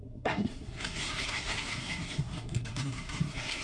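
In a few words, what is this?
whisk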